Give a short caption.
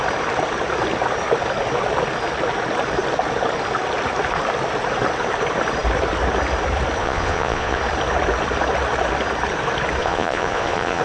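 Forest ambience.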